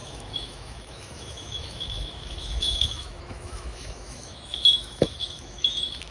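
Insects chirping in short runs of a high, steady note over a low rumble, with a single sharp click about five seconds in.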